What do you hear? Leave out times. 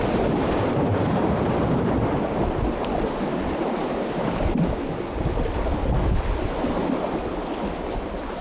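Sea waves washing against the shore with wind buffeting the microphone, the wash swelling and easing in slow surges.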